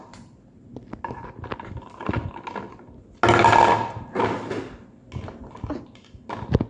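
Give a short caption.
Small plastic toys knocking and clattering on a hard tabletop as an Indian ringneck parrot pushes and picks at them with its beak.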